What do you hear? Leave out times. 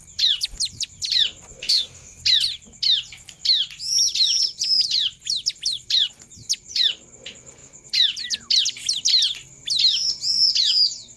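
Bar-winged prinia (ciblek) singing in a cage.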